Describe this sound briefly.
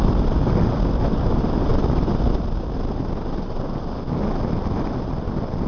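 Wind buffeting the microphone during a run on a 48-volt electric motorcycle, a loud steady rush heaviest in the low end.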